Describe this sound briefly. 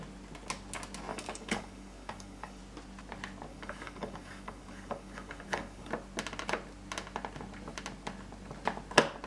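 Screwdriver and hands working on the plastic housing of an old vacuum cleaner while the power cord is removed: irregular clicks, taps and knocks of tool and parts on hard plastic, over a faint steady hum.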